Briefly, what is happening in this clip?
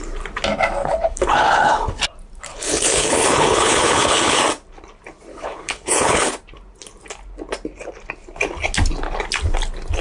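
Close-miked eating sounds.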